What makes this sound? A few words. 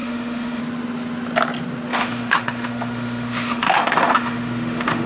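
plastic basket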